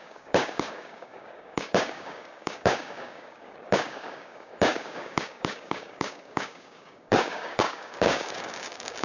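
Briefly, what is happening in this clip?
Black Ice fan-shaped firework cake (battery) firing.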